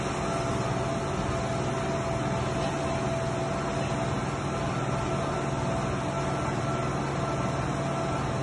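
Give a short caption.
Christ automatic rollover car wash gantry at work on a car: water spray hissing over the steady hum and whine of the machine's pumps and motors.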